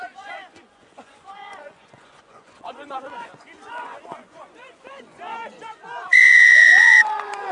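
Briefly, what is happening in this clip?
Referee's whistle.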